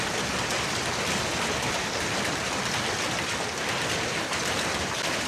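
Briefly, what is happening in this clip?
Heavy wind-driven hail, baseball-size and larger, mixed with rain, pelting pavement and parked vehicles. It makes a dense, steady clatter and hiss of countless impacts.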